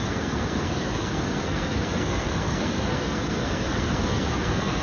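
Steady rushing of a creek's water, even and unbroken.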